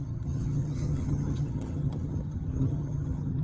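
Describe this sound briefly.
Steady low road and engine rumble inside the cabin of a moving SUV.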